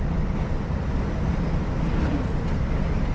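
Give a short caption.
Volvo FH 460 truck's 13-litre six-cylinder diesel engine running steadily on the road, a constant low drone mixed with road noise.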